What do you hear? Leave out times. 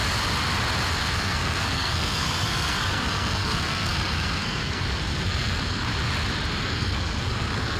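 Aerojet Rocketdyne RS-25 liquid-hydrogen/liquid-oxygen rocket engine firing steadily at full run, mid-burn in a ground hot-fire test: a loud, unbroken rushing noise.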